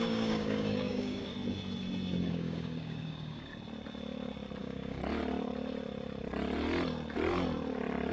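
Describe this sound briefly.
Grass kart engine running.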